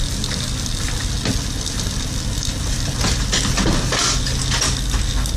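Hot water running from a train carriage's water-dispenser tap into an instant noodle cup, a steady pouring hiss over the low, even rumble of the moving train. A few sharp clicks sound about three to four and a half seconds in.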